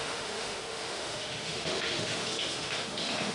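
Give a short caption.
Shower running: a steady hiss of falling water, with a few louder spatters.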